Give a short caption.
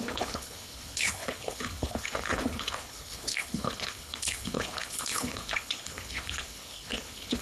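Close-miked chewing and biting of marshmallow-filled s'mores cookies, with irregular sharp crunches and clicks.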